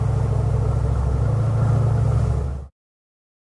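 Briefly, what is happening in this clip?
A motorboat's engine running, with water rushing along the hull and wake.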